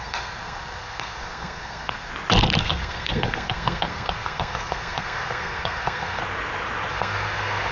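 A loud knock close to the microphone about two seconds in, jolting the camera, followed by a quick run of lighter clicks that space out and fade. A few single sharp clicks come before it, over a steady outdoor hiss.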